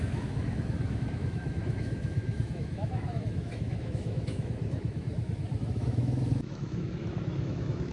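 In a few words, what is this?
engine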